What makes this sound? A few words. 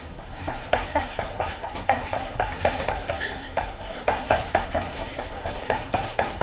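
honey extractor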